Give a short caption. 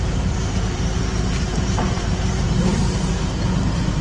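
Steady low rumble of motor traffic in the background, holding an even level with a faint steady hum.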